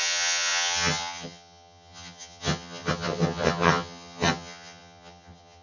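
Milwaukee cordless electric ratchet running on the ignition coil bolt for about a second, then stopping. It is followed by a series of sharp clicks and knocks as the coil and nearby parts are handled.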